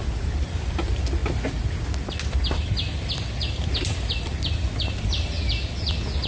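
A bird calling a fast run of short high notes, about three a second, starting about two seconds in and stopping near the end. Scattered light clicks and taps come from plastic seedling cups being set into the holes of PVC hydroponic pipes.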